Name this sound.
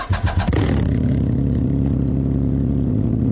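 motorcycle engine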